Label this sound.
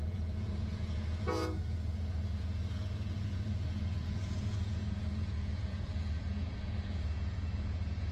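train horn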